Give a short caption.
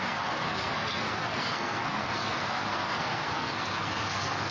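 Steady outdoor background noise, an even hiss with a low hum under it.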